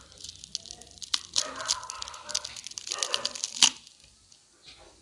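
Crispy fried rice cake being bitten and chewed: a run of sharp crunching cracks, the loudest a single hard bite about three and a half seconds in.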